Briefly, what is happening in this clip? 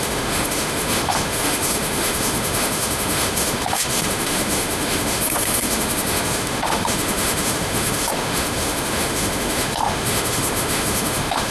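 Brush applicator spreading purple layout fluid over the face of an aluminum plate: faint brushing strokes.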